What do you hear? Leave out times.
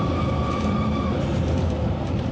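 Scania coach running at speed, heard from inside the driver's cab.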